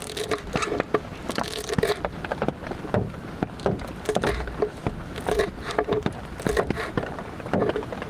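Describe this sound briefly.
Kitchen knife chopping garlic and green chilli on a wooden cutting board.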